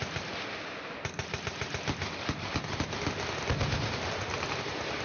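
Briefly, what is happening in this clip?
Many machine guns on a firing line shooting full-auto at once: a continuous, overlapping din of automatic fire with no pauses.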